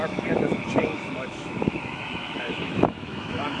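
Radio-controlled P-51 Mustang model flying past overhead, a steady drone from its propeller and onboard engine-sound module.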